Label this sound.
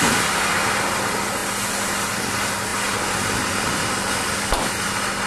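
cutting torch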